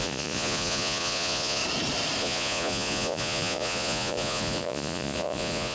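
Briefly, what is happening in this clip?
A 15-inch-gauge steam train pulling slowly out, with a steady hiss of steam.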